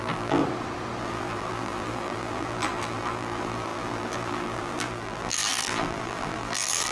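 Hand ratchet tightening the mounting bolts of a new upper control arm on a truck frame, in two short bursts of ratcheting about five and a half and seven seconds in. Before that, a few light clicks of metal parts as the arm is set in place.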